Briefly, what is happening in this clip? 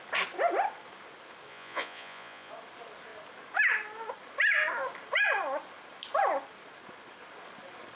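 Newborn puppies squealing and whimpering: short high cries that fall in pitch.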